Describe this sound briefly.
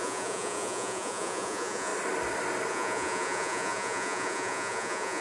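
Shower water running steadily, a continuous spray hiss.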